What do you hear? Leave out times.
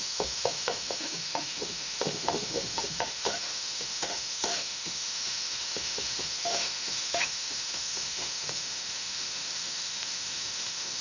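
Onions and tomato frying in oil in a kadai, sizzling steadily while a spatula stirs and presses the masala, with frequent scrapes and taps of the spatula against the pan.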